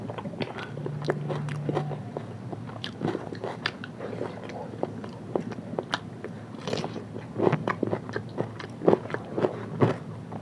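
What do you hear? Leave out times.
Close-miked eating by hand: wet chewing, smacking and crunching of curry, rice and raw vegetables.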